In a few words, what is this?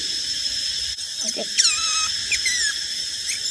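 otter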